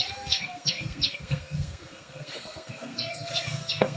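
A small bird chirping repeatedly, a quick run of short falling chirps about three a second that stops for a second or two midway and then resumes.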